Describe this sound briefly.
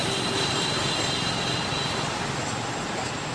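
Steady background noise of distant road traffic.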